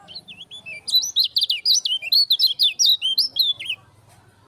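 Kecial kuning, a yellow white-eye, singing a loud, rapid run of sharp chirping notes, each sweeping quickly downward, several a second. It builds about a second in and breaks off suddenly near the end.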